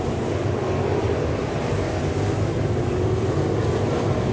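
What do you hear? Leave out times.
Dirt late model race cars with V8 crate engines running around a dirt oval, a steady engine drone that swells and fades a little as cars pass.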